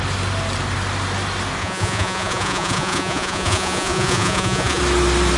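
Road traffic: motor vehicle engines running, heard as a steady low hum over a general noise of passing vehicles.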